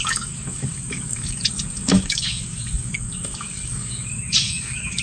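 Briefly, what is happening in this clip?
Water sloshing and dripping in a boat's livewell as a hand reaches in and lifts out crappie, with scattered splashes and light knocks.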